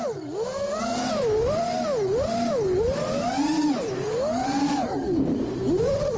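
5-inch FPV quadcopter's brushless motors and propellers whining, the pitch swooping up and down about once a second as the throttle is worked through freestyle moves. A hiss of rushing air runs underneath.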